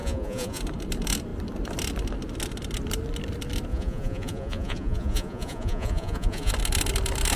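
Riding an electric scooter: wind rumble on the microphone, with frequent rattling clicks and a faint whine that rises slowly in pitch midway.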